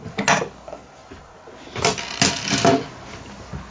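Plastic Lego bricks being pressed and snapped together by hand: a sharp click about half a second in, then three more clicks between about two and three seconds in.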